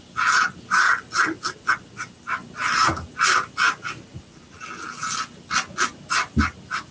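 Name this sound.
razor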